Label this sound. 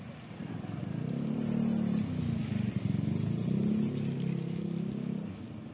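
vehicle engine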